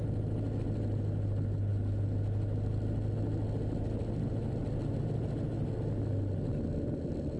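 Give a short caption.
Piston engine and propeller of a single-engine light plane running steadily, heard from inside the cockpit as the plane rolls along the runway.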